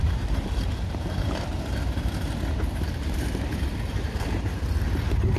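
Wind buffeting the microphone: a gusty, uneven low rumble that rises in a stronger gust near the end.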